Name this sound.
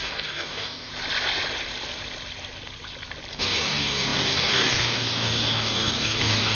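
motorboat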